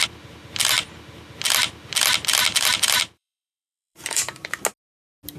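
A series of short, sharp mechanical clicks: seven in the first three seconds, coming faster toward the end of the run. After a pause there is a fainter cluster of clicks, then a few faint ticks.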